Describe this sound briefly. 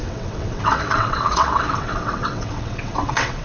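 Thick pepper sauce pouring from a glass jar through a metal funnel into a glass bottle.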